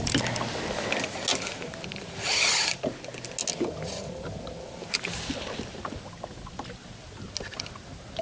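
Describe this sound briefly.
Outboard motor running steadily at speed, the boat planing.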